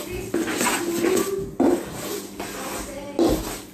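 Runny batter being mixed by hand in a stainless steel bowl, with three sharp knocks against the bowl about a second and a half apart.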